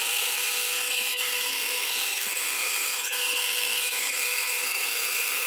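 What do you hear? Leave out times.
Handheld electric hot-air blower running steadily with a constant whine, blowing over wet alcohol ink to spread and dry it.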